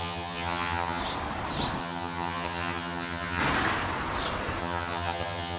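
Dry coconut palm fronds rustling and crackling as they are pulled about and handled, with a bird giving short high chirps several times.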